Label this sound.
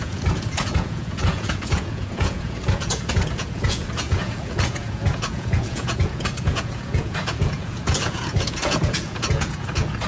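gas engine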